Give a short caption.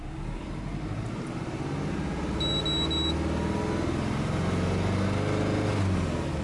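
Subaru EJ20 turbocharged flat-four (boxer) engine running just after starting.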